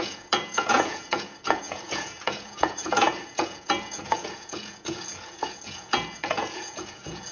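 Wooden spatula stirring dry fried gram dal (pottukadalai) around a stainless-steel saucepan, the hard split chickpeas scraping and rattling against the metal in repeated uneven strokes. The dal is being dry-roasted without oil, only until it warms through.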